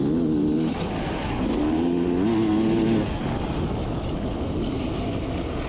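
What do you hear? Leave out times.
Beta enduro dirt bike's engine running under the rider, its pitch rising and falling with the throttle as it rides over a rough dirt track, with wind and chassis rattle mixed in.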